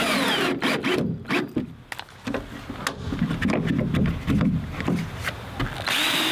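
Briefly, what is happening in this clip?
Cordless drill driving screws into pine boards, in about five short runs, its motor whine rising and falling with each one. Sharp clicks and knocks of handling come between the runs.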